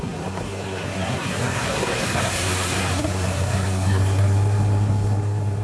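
An SUV's engine drone with a rushing noise over it, growing louder as the vehicle passes overhead, then easing a little near the end.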